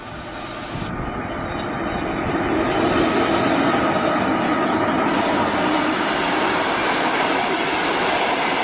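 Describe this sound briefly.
Passenger train passing close by behind an electric locomotive.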